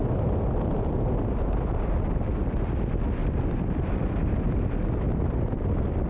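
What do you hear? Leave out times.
Loud steady wind buffeting the microphone over the rumble of a moving vehicle.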